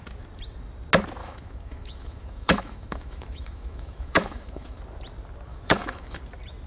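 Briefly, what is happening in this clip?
Machete blade chopping through a green plant stalk and into a wooden board beneath it.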